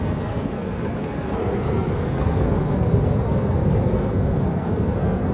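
Atlantic Ocean surf breaking and washing up a sandy beach: a steady rushing of waves that swells a little louder about a second in.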